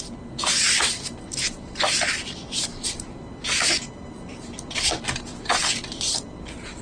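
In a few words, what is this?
book pages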